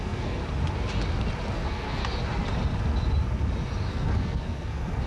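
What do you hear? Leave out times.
Small motorboat under way: a steady low rumble of the motor and wind on the microphone, with a few faint knocks.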